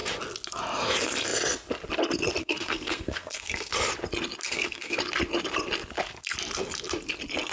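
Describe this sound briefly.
Close-miked eating: a man chewing with crunchy bites, and a wooden spoon scooping from a pot of tofu stew.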